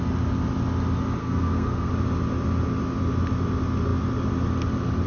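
Steady machine hum with a constant higher whine, unchanging throughout.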